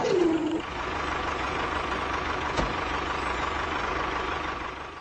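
Tractor engine sound running steadily with an even low chug, opening with a short falling whine in the first second, with one sharp click near the middle; it fades out at the end.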